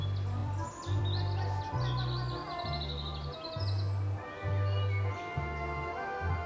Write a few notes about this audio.
I just went outside the yard, nearer to forest